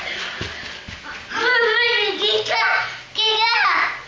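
A young child's high-pitched, wordless vocalizing: three short voice sounds in the second half, the last one sliding down in pitch.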